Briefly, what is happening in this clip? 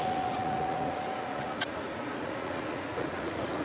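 Loaded coal hopper cars rolling slowly past on the rails, their wheels and trucks running steadily.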